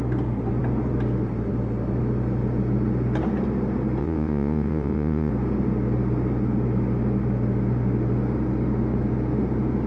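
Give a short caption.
Kubota KX121-3 mini excavator's diesel engine running steadily at working revs as the boom and bucket dig soil.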